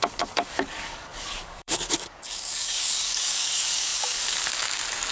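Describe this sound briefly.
Food sizzling in a hot pan, a steady hiss.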